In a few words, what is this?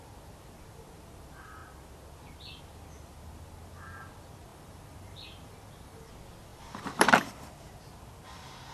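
tool handling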